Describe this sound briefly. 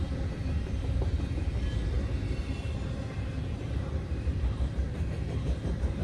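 Double-stack intermodal freight train's container well cars rolling past: a steady, loud rumble of wheels on rail.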